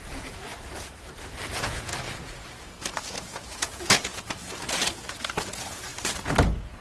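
Light rustling and small knocks of things being handled, with a dull thump near the end.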